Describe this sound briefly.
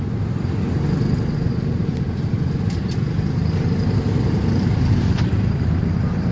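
Tuk-tuk engine running steadily under way, with road and traffic noise heard from the open passenger cab.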